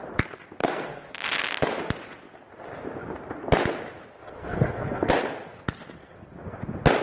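Multi-shot consumer fireworks cake (compact) firing shot after shot: about seven sharp bangs, roughly one every second, some of them followed by a hissing, crackling wash as the stars burst.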